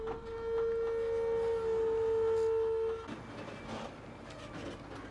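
A single loud, steady held tone for about three seconds that cuts off abruptly, followed by the rough, rattling running noise of a loaded log truck crawling along a rough mountain track.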